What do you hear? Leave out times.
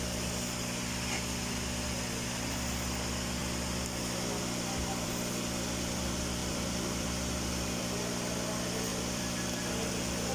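Aquarium air pump humming steadily, with faint bubbling from the air line and sponge filter.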